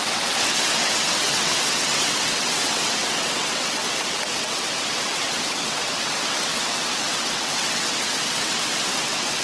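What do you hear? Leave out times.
Ocean surf breaking and washing up a sandy beach.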